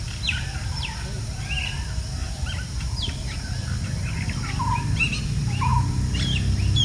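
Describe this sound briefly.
Birds chirping.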